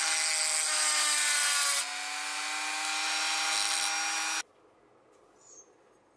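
Handheld rotary tool with an abrasive wheel grinding a die-cast zinc-alloy toy car body: a steady motor whine under a harsh grinding hiss. It dips slightly in pitch and level about one and a half seconds in, as the wheel bears down, then stops suddenly about four and a half seconds in.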